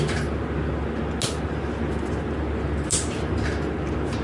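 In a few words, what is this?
packaging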